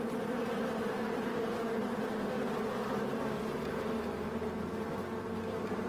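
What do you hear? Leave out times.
Many bees buzzing together in a beehive: a steady, dense hum that holds without a break.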